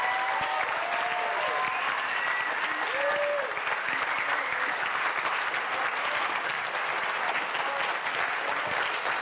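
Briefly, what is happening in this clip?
A large audience applauding without a break.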